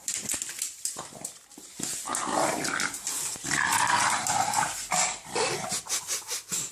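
English bulldog making a rough, gremlin-like growling monster sound while playing, in two longer stretches about two and three and a half seconds in. Scuffling and rustling from the dog moving on its bed and the floor runs through it.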